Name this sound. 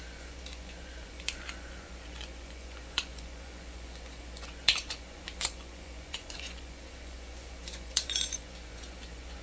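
scissors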